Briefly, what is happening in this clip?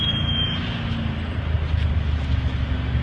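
Steady low rumble of a motor vehicle's engine running nearby, with a few short sharp clicks now and then.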